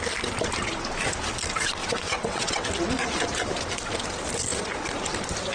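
Kitchen knife scraping and tapping on a wet wooden cutting board while a raw fish fillet is skinned and cut, with wet slaps of the fish on the board. The sounds come as irregular clicks and scrapes.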